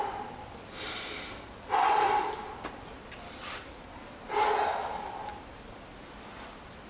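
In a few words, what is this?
breathing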